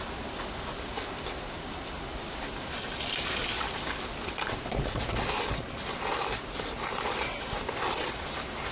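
Gloved hand scraping and rummaging through loose soil and gravel inside a rocky hole, with irregular crackles and small stones knocking. It starts about two and a half seconds in, with a heavier thud about halfway through.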